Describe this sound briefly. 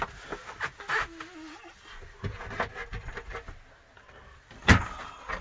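Irregular clicks and knocks of hands working a loose plastic washbasin drain plug and its fitting, mixed with handling of the phone. A few sharper knocks stand out.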